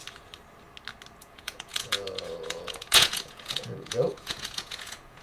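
Foil booster pack wrapper crinkling and crackling in quick, sharp crackles as the torn pack is worked open and the cards slid out, with one loud crackle about two and a half seconds in.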